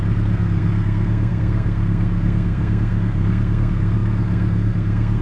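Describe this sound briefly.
Vehicle engine running at a steady, unchanging pitch.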